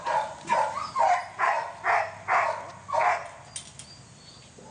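A dog barking in a quick series of about eight short barks, stopping about three and a half seconds in.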